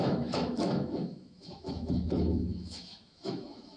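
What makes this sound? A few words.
knocking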